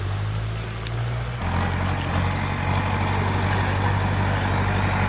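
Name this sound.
engine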